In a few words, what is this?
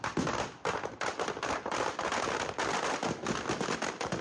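firecrackers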